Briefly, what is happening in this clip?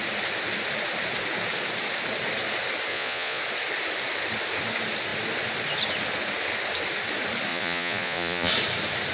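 Steady rush of river water.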